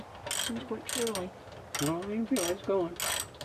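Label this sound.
ratchet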